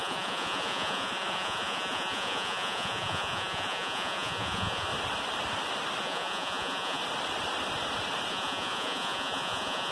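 Waterfall cascading down a steep rock face: a steady, even rush of falling water.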